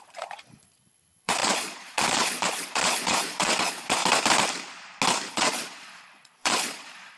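Handguns fired by several shooters on a line: a rapid, irregular string of about fifteen shots starting about one and a half seconds in, some overlapping, each trailing off in a short echo.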